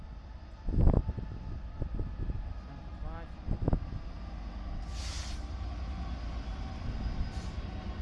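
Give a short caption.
GBRf Class 66 diesel locomotive.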